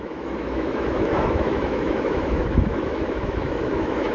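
A steady low rumbling noise that swells in over the first second and holds, with one short dull thud about three seconds in.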